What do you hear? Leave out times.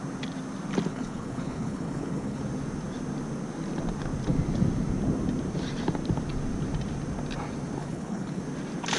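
Steady low wash of water and light wind around a small boat, with a few faint clicks.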